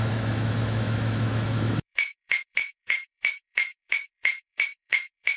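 A steady hum from the fan in the RV absorption fridge's back compartment, with a house air conditioner running behind it, for about two seconds. The hum then cuts off dead to silence, broken by a sharp, even clock ticking, about three ticks a second.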